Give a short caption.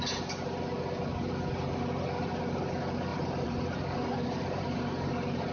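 An engine running steadily at a constant speed, with several sharp metal clinks from tools on a pipe vise.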